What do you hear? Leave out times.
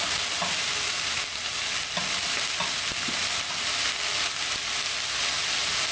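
Shredded cabbage sizzling steadily in a non-stick frying pan as it is stir-fried with chopsticks, with occasional light clicks.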